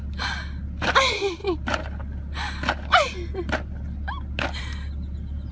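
An emu pecking fast into a plastic tub of feed: a string of sharp taps, some in quick runs. Mixed in are several breathy gasping cries that slide down in pitch, the loudest about a second in and about three seconds in.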